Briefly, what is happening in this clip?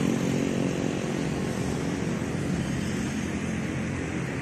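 Roadside traffic noise.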